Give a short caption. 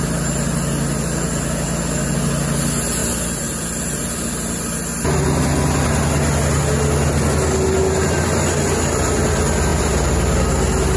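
Cook's MP-32 band sawmill running steadily, its engine and band blade sawing through a log.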